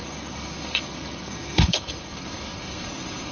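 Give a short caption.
A few scattered computer keyboard keystrokes.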